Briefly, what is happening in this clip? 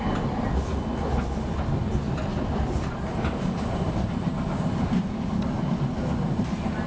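Heard inside the carriage, a Budapest HÉV suburban train runs at speed with a steady rumble of wheels on the rails and the clickety-clack of rail joints.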